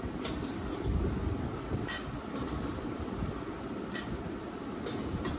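A steel spoon clinking a few times against a steel pan as fried semolina balls are dropped into milk, over steady background noise.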